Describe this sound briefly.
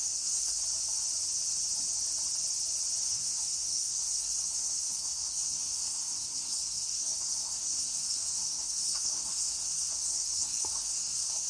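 Steady, high-pitched drone of summer cicadas.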